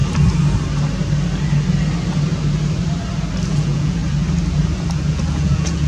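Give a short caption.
A motor engine running steadily with a low hum.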